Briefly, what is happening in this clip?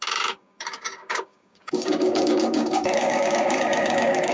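Sharp metal taps and clicks from handling and tapping a machine vise into position on a mill table.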